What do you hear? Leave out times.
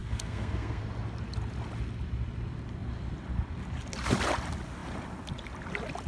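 Wind buffeting the microphone as a steady low rumble.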